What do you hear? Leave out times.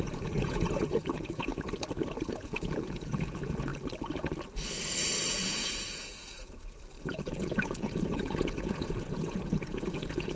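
Diver breathing through a scuba regulator underwater. Five hissing inhalations through the demand valve sit between long bubbling exhalations that rumble and gurgle.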